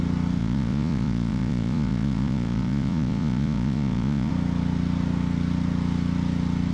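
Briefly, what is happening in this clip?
An engine running steadily.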